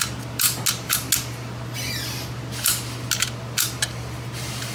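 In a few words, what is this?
mortise lock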